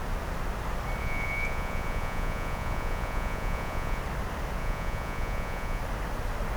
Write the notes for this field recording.
To the left of me were a line of pine trees that sang even with the slightest of breezes, and to the right was a hillside with a series of small waterfalls running down its slope. This recording includes Curlew, Grey Heron, Redshank, Greylag geese, Herring Gulls and the sound of seals rolling in the water of the still loch. Sony M10 and SAAS.